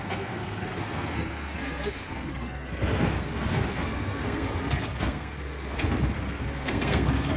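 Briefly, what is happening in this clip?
Diesel engine of a Peterbilt 520 garbage truck with a McNeilus ZR side-loader body running close by.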